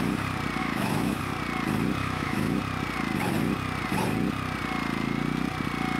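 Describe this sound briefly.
Corded electric drill boring a hole through a steel plate with a twist bit.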